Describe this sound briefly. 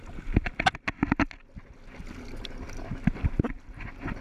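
Stand-up jet ski engine running, its pitch shifting with the throttle.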